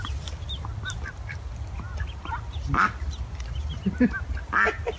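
A brood of waterfowl chicks peeping softly and continuously, with a few louder calls from the adult bird near the middle and toward the end.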